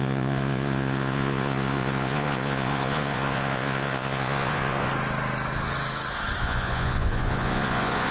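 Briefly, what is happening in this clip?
Toro TimeCutter MyRide 54-inch zero-turn mower running with its blades cutting field grass as it drives up, passes close by and moves away.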